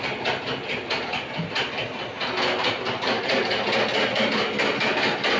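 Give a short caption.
Plastic-making machine running.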